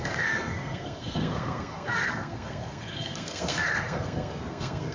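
Crow cawing three times, about a second and a half apart.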